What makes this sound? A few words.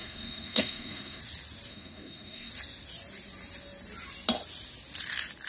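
spoon and pan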